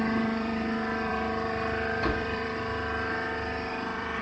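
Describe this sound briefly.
Wood shavings bagging baler's power unit running steadily: a constant machine hum with a steady whine.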